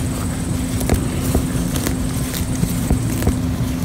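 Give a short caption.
Highland cattle calf cropping grass: faint, irregular clicks and rips as it tears and chews the blades, over near silence.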